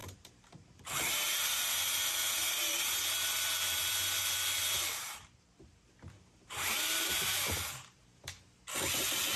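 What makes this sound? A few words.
chainsaw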